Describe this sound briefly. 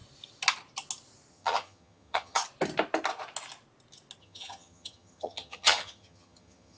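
Irregular small metallic clicks, clinks and short scrapes as a screw is fitted and driven by hand into a NEMA 17 stepper motor's mounting on its rubber damper.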